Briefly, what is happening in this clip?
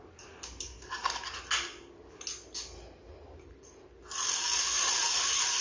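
Spinning fishing reel being worked by hand: a few light clicks and knocks.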